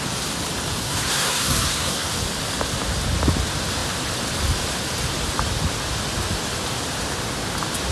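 Chicken thighs frying in hot oil in a pan over a wood fire: a steady sizzle with a few faint pops.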